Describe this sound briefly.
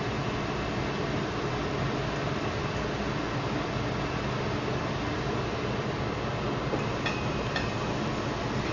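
Water running steadily into a kitchen sink as penne is drained and rinsed in a metal colander.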